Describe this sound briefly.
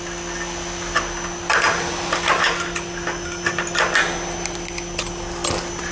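Bursts of metallic clicks, clinks and scrapes as a length of Colorbond steel fascia is handled and worked on a timber frame, coming in several short clusters with pauses between. A steady low electrical hum runs underneath.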